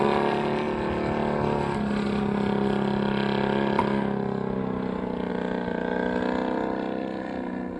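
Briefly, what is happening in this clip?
Engine and propeller of a radio-controlled Yak aerobatic model plane running in flight, its pitch rising and falling as the throttle changes and the plane passes.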